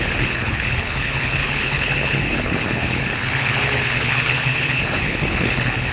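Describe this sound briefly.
Quadcopter's electric motors and propellers whining steadily at a high pitch that wavers slightly, over a constant low rumble, heard from a camera on the craft itself.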